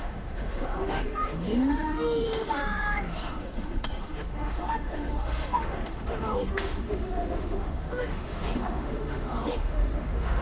Wochenmarkt, Hamm, Germany - Cafe Stall...
… talking a coffee at a stall at the edge of the market… children playing around their chatting parents… the flower stall across is packing up…
… eine Kaffeepause am Rande des Markts… Kinder spielen um ihre quatschenden Eltern herum… der Blumenstand gegenüber packt zusammen…